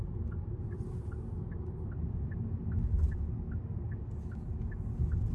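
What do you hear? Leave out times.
Steady low rumble of road and engine noise heard from inside a moving car.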